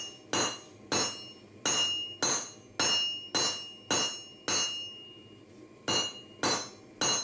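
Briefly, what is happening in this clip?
Hand hammer striking a red-hot stainless steel bike kickstand on a railroad-rail anvil to draw it out.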